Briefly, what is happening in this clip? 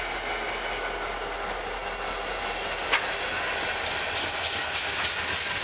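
The cars of NJ Transit's tie train rolling past at speed. The wheels keep up a steady clatter on the rails.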